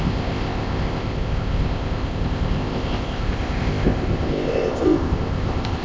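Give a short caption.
Motorcycle riding at road speed: a steady rush of wind and road noise with the engine running underneath.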